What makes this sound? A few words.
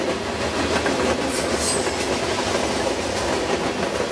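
freight train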